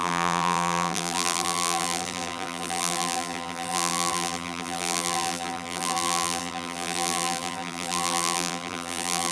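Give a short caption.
Large-format roll-to-roll inkjet printer running a feed-calibration test print.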